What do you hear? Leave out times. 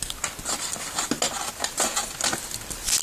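Hands working at a wooden art case full of paint tubes.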